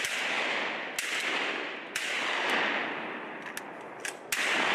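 Several shotgun blasts fired at flying ducks, one after another. The strongest come at the start, about a second in, about two seconds in and near the end, and each trails off in a long rolling echo across the pond.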